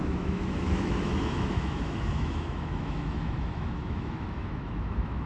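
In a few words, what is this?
siren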